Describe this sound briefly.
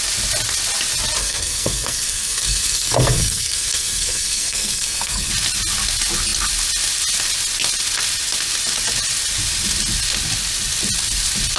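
Meat, onion and bell peppers sizzling steadily in a nonstick frying pan on a portable camp stove, with a few sharp clicks and knocks scattered through.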